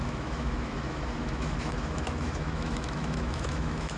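A steady low hum, with a few light clicks from a Sony DCR-TRV17 MiniDV camcorder being handled and turned over; the sharpest click comes near the end.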